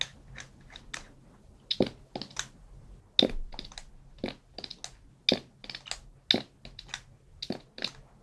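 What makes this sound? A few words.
clicks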